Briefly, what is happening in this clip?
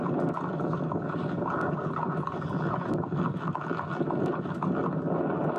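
Sound track of camcorder footage shot from a horse's back, played through a television and re-recorded: a steady, dull rushing noise full of small clicks and knocks from the ride.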